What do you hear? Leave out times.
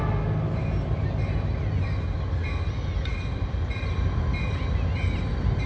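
A freight train's diesel locomotive sounding its air horn for grade crossings.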